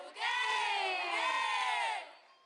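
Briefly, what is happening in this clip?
A group of girls singing in unison into microphones, unaccompanied, holding long notes.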